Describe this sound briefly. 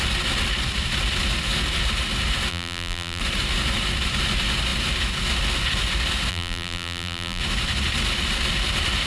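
Kawasaki Ninja H2 supercharged inline-four running at a steady motorway cruise, its drone under heavy wind rush on the bike-mounted microphone, with no change in revs.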